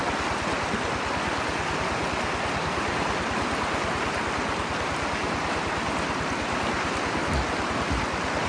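Stream water running in a steady rush, with two dull low thumps near the end.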